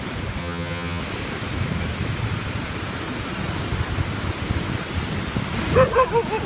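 Sea surf breaking on the shore, a steady rushing noise with wind rumbling on the microphone. A short high-pitched yelp cuts in about five and a half seconds in.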